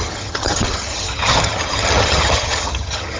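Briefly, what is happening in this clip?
A tarp rustling and flapping in swells as it is shaken out and spread by hand, with scattered light clicks and taps throughout.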